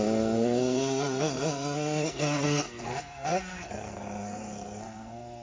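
Kawasaki KX65 two-stroke dirt bike engine revving as it rides away, its pitch rising and falling with the throttle and the sound fading as it gets farther off.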